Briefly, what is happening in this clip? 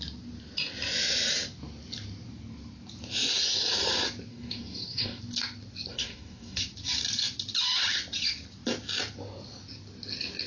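A metal spoon clinks and scrapes against a bowl of fried instant noodles in many sharp taps, mixed with close-up mouth sounds of eating, including several longer noisy bursts.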